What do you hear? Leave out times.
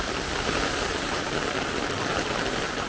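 Heavy rain hissing and pattering on wet tarmac and pavement, a dense steady downpour.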